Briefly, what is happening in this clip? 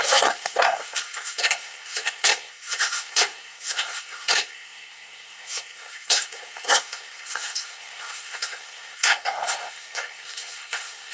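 Scattered light knocks and clicks as a square and pencil are handled on a plywood board.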